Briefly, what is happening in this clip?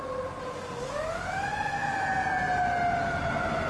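Tower ladder fire truck's siren wailing.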